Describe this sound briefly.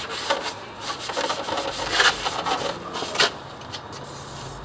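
A cloth rubbing and wiping over a motorcycle's bodywork in quick, irregular strokes.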